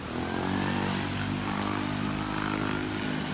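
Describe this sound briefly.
Street traffic noise.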